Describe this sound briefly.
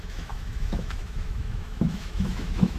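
Dry marsh grass rustling and crunching as it is handled and stuffed into a wooden duck blind.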